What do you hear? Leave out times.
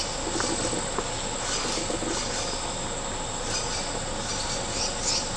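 Steady high-pitched buzz of forest insects, with short chirps scattered through it.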